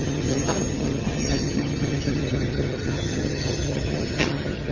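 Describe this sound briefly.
Empty DODX military flatcars rolling past: a steady rumble of steel wheels on rail, with a high-pitched wheel squeal and scattered clicks as the wheels cross rail joints.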